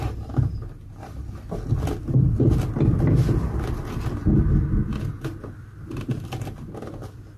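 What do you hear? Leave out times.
A knife cutting through the welt stitching between a shoe's welt and its old leather sole, with irregular snicks and scraping as the blade works round the sole.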